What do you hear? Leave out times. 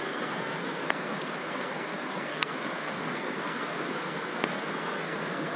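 Muddy floodwater rushing steadily down a normally dry desert riverbed in a flash flood after a thunderstorm, with a few faint clicks here and there.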